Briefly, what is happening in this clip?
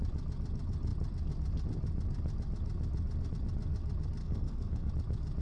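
A fishing boat's engine running steadily, a loud, even low drone.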